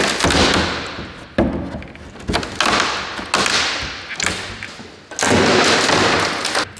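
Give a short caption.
A plywood shipping crate being pried apart with a crowbar: a series of sharp knocks and thuds as panels and nails give way.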